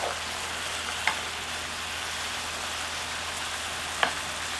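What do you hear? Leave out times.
Tofu and enoki mushrooms braising in a spicy soy sauce, sizzling and bubbling steadily in the pan as the sauce reduces. A few light clicks of a wooden spoon against the pan.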